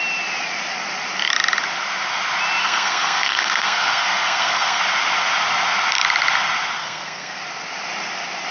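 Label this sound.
ptarmigan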